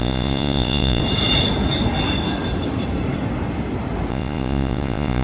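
Freight train's autorack cars rolling past with a steady rumble of steel wheels on rail. A high, thin wheel squeal from the curve sounds over the first half and fades out about two and a half seconds in.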